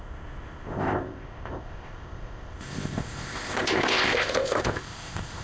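A car tyre rolling over an upturned yellow plastic bowl, which cracks and shatters in a quick run of sharp snaps lasting about a second, about three and a half seconds in.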